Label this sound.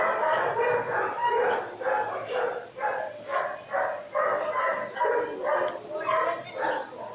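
dog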